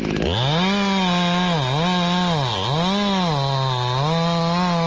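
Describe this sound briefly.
Petrol chainsaw running at full throttle while cutting through a coconut palm trunk. Its engine pitch dips and recovers several times.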